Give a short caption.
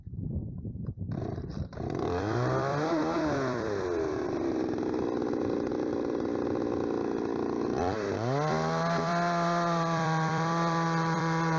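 Cheap 45 cc two-stroke chainsaw (MTX 4540) revving briefly.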